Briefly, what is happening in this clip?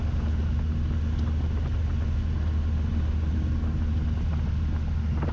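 Small airplane's engine droning steadily, heard inside the cabin with wind rushing loudly through the open door.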